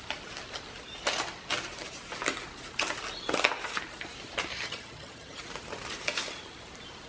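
Paper pages of a handmade junk journal being turned and handled, with irregular short rustles and soft taps.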